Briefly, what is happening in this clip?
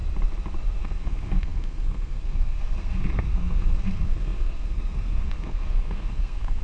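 Off-road vehicle driving slowly over a muddy, rocky dirt track: a steady low rumble with scattered small knocks and rattles.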